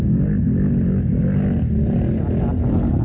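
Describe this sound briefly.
Quad bike (ATV) engine revving hard again and again as it ploughs through a mud hole.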